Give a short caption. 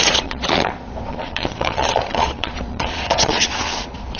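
A graphics card's cardboard packaging being unboxed by hand: irregular scraping, sliding and rustling of cardboard, with occasional sharp knocks.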